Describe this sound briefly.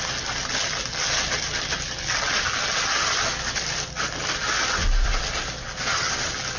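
Plastic packaging crinkling and rustling while a cardboard shoe box is handled and opened.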